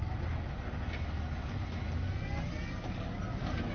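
Toyota pickup's engine running steadily at low revs as the truck crawls over boulders, a low rumble.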